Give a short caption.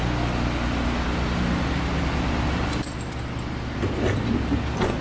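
Diesel engine idling steadily.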